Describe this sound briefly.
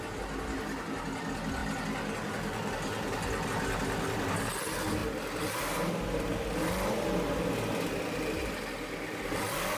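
A twin-turbo Camaro's engine running and revving.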